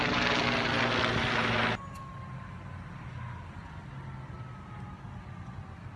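Propeller aircraft engine drone passing overhead, dropping slightly in pitch, cut off abruptly about one and a half seconds in. After that, a much quieter low rumble with wind noise on the microphone and a faint falling whine.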